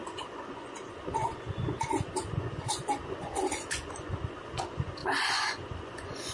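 Close-up eating sounds: small wet clicks and smacks of chewing, then a half-second breath of air about four and a half seconds in, the loudest sound in the stretch.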